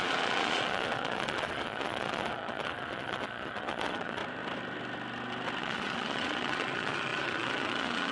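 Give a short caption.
Motorcycle engine running steadily at cruising speed, with a continuous rush of road and wind noise.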